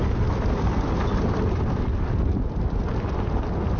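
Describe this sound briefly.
Four-wheel dog cart rolling along a gravel road behind a husky team, a steady rolling noise of the wheels and frame.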